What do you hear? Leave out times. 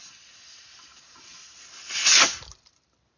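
Aerosol spray can hissing in three bursts as lubricant is sprayed onto a leaking quick-connect air coupler on a truck's air tank.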